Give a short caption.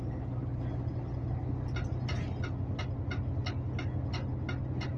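Steady engine hum inside a moving vehicle's cab on the road.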